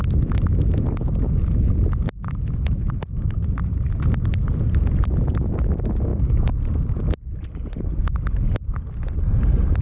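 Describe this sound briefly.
Strong wind buffeting the camera microphone in a loud rumble, dropping off briefly a few times, with sharp taps of rain striking the camera.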